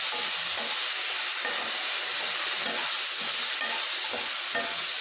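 Chunks of onion, carrot, capsicum and potato sizzling in oil in a nonstick frying pan over low heat, while a wooden spatula stirs them, scraping and knocking against the pan about once a second.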